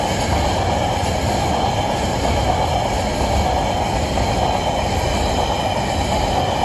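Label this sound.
freight train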